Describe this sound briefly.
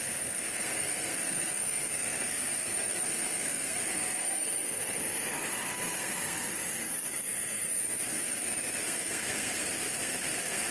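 Small model jet turbine running on the ground: a steady high-pitched whine over a rushing exhaust.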